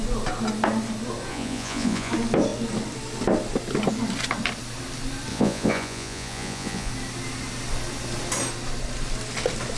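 Waffle making: metal utensils stirring, scraping and clicking against pans and containers, with scattered sharp taps over a steady sizzling hiss.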